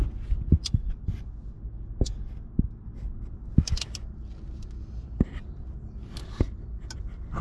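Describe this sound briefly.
Hand-held camera handling noise: irregular clicks, knocks and rubbing as the device is moved about close to the engine, over a steady low rumble.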